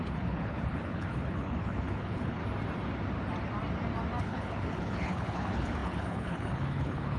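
Steady city street noise: traffic running with indistinct voices of passers-by. A low engine hum grows stronger near the end.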